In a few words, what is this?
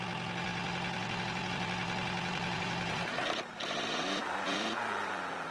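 motor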